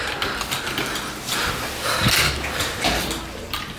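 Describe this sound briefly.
Handling noise from metal cat-food bowls: soft scrapes and clinks.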